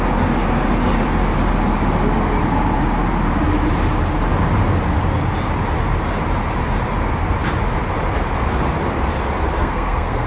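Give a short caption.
Kyoto Municipal Subway Tozai Line Series 50 train running through the tunnel, heard from inside the car: a steady rumble of wheels and tunnel noise.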